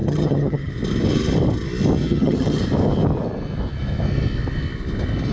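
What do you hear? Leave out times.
Off-road motorcycle engine running steadily and loudly, with the pitch rising briefly now and then.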